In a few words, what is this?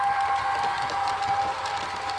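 model train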